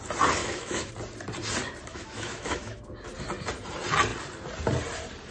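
Cardboard rubbing and scraping in a string of short scrapes as a tight-fitting box is worked loose and slid out of a cardboard shipping box.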